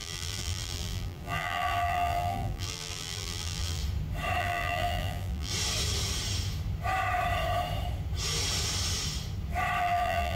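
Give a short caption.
A person breathing deeply and rhythmically through a qigong breathing exercise.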